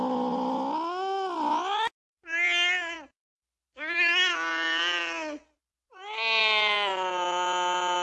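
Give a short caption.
Domestic cat caterwauling, the yowling call of cats mating.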